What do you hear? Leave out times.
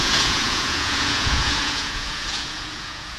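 RATP MP73 rubber-tyred Métro train running out of the station, a loud hiss of tyres and running gear over a low rumble that swells.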